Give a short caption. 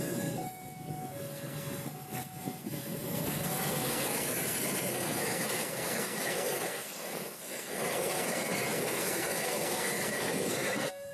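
A two-tone railway level-crossing alarm sounds.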